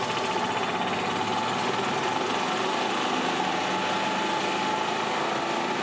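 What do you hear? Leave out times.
Club Car DS golf cart's single-cylinder four-stroke gas engine running steadily under throttle, its pitch wavering only slightly. The governor is not holding the engine speed back, which the mechanic takes for a possibly damaged governor.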